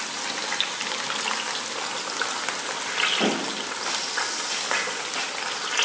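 Chicken, onion and chickpeas sizzling in oil in a steel pot over a gas burner: a steady crackling hiss with small pops, and one soft knock a little past halfway.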